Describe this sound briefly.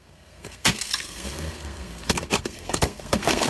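A car tyre rolling over a terracotta flower pot full of candy, crushing it.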